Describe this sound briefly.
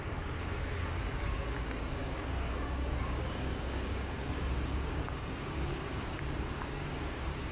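Cricket chirping.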